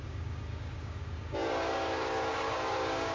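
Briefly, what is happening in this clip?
Diesel freight locomotive's multi-chime air horn sounding the grade-crossing signal, long, long, short, long, over the locomotive's steady low engine rumble. After the last blast the train rolls by, with wheels clattering and squealing on the rails.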